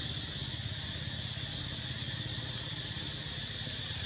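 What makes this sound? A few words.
insects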